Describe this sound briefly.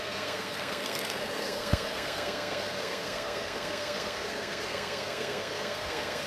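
Stick vacuum running steadily with a motor whine over its airflow hiss as it sucks up sand, shells and glitter from carpet. A few sharp clicks of debris rattle into it.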